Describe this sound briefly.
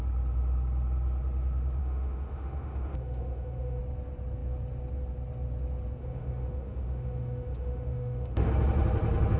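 Mercedes 4x4 expedition truck's diesel engine running on the road, heard from inside the cab as a steady low drone.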